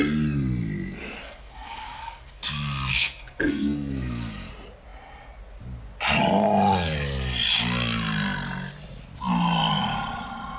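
A man grunting and groaning with effort during a workout, about five or six strained vocal sounds, each falling in pitch, spaced a second or two apart.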